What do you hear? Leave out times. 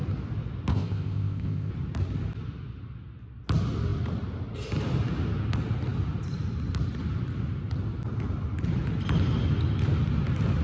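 Basketball bouncing on a hardwood gym floor, with scattered knocks and footfalls from dunk attempts, over a steady low rumble.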